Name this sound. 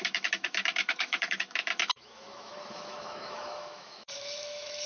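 vacuum cleaner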